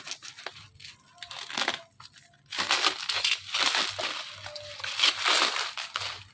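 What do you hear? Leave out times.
Bubble wrap crinkling and tearing as a parcel is cut and peeled open with a utility knife, in repeated rustling bursts.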